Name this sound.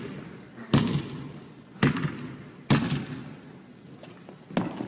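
basketball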